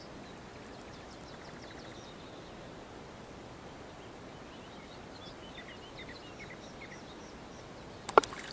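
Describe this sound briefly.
Three casts of a float-fishing rig into still water.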